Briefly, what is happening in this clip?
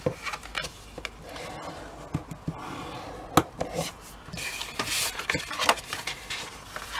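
Scrapbook card being folded by hand and its creases pressed flat with a pair of scissors standing in for a bone folder: paper rustling and scraping on the cutting mat, with scattered sharp clicks.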